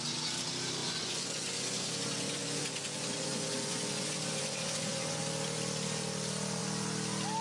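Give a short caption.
Off-road 4x4 truck engines running hard in deep mud, the revs rising and falling several times.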